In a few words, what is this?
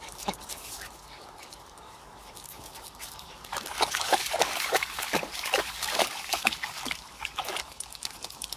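dog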